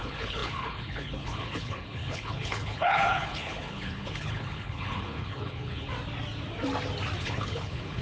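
Domestic chicken clucking, with one loud call a little under three seconds in and a few fainter clucks around it.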